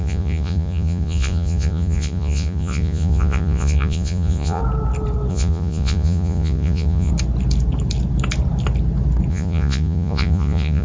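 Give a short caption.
Cat eating wet chicken pâté cat food from a dish: a run of small, sharp wet chewing and licking clicks, over a steady low hum.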